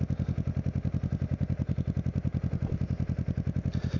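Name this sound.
motorcycle engine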